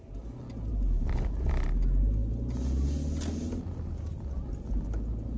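Car engine and road noise heard inside the cabin, swelling about a second in as the car pulls away and picks up speed, with a brief hiss near the middle.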